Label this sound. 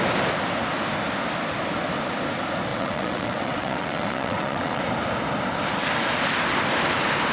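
ocean waves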